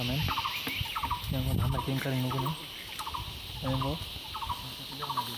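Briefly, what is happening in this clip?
Insect chorus in the field.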